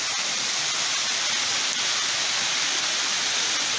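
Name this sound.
waterfall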